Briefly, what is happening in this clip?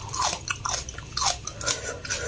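A person chewing a mouthful of spicy instant noodles close to the microphone, with a quick run of wet mouth clicks and smacks.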